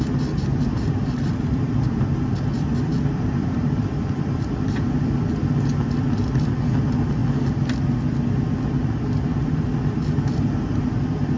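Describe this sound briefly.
Steady cabin roar of an Airbus A330 climbing out, its Rolls-Royce Trent 700 engines running at climb power with air rushing past the fuselage, heard from a window seat over the wing. Faint scattered ticks sound over the roar.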